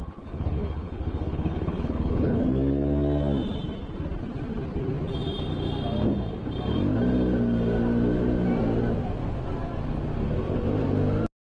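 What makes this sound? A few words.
motorcycle engine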